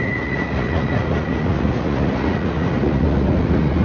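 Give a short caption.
Double-stack intermodal freight train cars rolling past: a steady, loud rumble of steel wheels on the rails.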